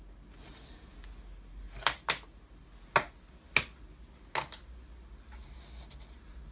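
A paintbrush tapping and clinking against small glass jars of ink, five sharp clicks spread over a few seconds, over a faint low hum.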